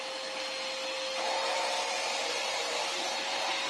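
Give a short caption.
Koblenz WD-2.5 L 2.5-gallon wet/dry shop vacuum running, loud, a steady motor whine over a rush of air through the hose and crevice tool.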